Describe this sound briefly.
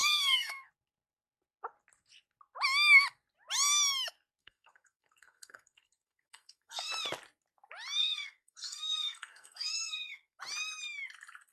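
Hungry kittens meowing over and over.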